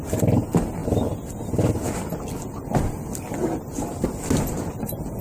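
Hands and forearms knocking against the arms of a self-made, duct-tape-wrapped Wing Chun dummy during slow drills: dull knocks about a second apart, the two sharpest near the end.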